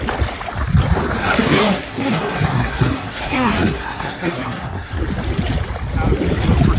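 River water sloshing around wading legs, with wind buffeting the microphone in gusts.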